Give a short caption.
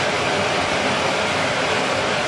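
Henry vacuum cleaner running steadily.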